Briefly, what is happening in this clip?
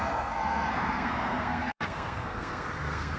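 Steady traffic noise of a busy multi-lane highway, heard from a moving vehicle: tyre and engine noise with no single event standing out.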